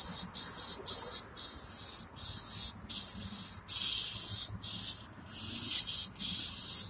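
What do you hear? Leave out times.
Hand-held sharpening stone stroked back and forth across an axe's edge, each stroke a gritty hiss.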